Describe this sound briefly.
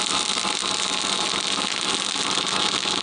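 Charcoal forge fire under a forced-air blast, crackling densely with a steady hum from the air blower.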